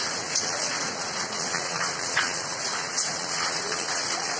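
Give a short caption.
Heavy rain pouring steadily: a dense, even hiss with a few sharper drop ticks.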